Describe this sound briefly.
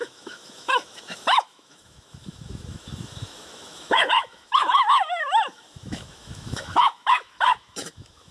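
Small dogs barking and yipping in high-pitched bouts of several quick barks, about six bouts in all, some calls wavering in pitch like yelps.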